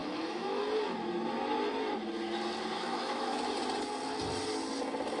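Car engine revving, its pitch rising and falling a few times, then holding steadier toward the end.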